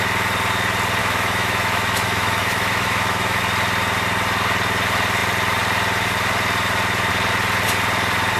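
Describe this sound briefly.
Small engine running steadily, driving a homemade hydraulic water-well drilling rig as it drills.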